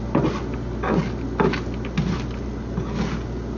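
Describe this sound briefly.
Wooden spatula stirring and scraping Cheerios around a frying pan, with irregular light clicks and scrapes against the pan.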